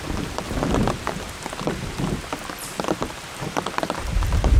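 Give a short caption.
Heavy rain falling.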